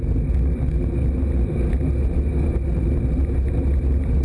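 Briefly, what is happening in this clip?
Wind buffeting the microphone of a camera riding on a moving road bike: a loud, steady low rumble, with a few faint clicks.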